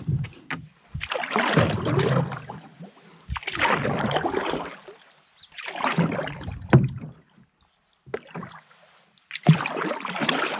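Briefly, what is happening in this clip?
Canoe paddle strokes.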